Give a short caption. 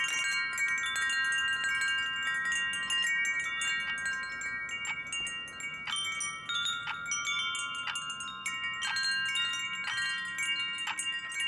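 Wind chimes ringing: several metal tones struck at irregular moments and left to ring over one another.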